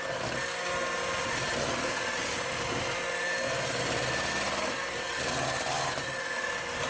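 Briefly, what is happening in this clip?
Electric hand mixer fitted with a single beater, running steadily at a constant pitch as it beats thick pumpkin bread batter in a stainless steel bowl.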